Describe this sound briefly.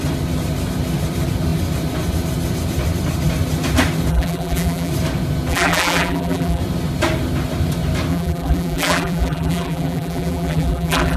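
Irregular sharp metal knocks and clanks, about a dozen, as a hand tool is worked against a metal part on a steel shop cart.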